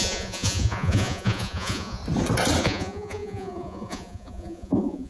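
Sharp taps and clicks of a hand tool working along a wooden headboard panel. About three seconds in, a dog gives a soft, wavering whine.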